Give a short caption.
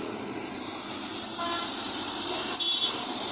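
Busy road traffic of motorcycles, auto-rickshaws and trucks running past.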